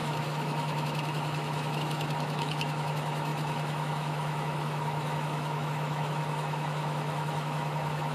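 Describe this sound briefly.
Metal lathe running steadily with a constant motor hum while a cutting tool turns down a steel shaft.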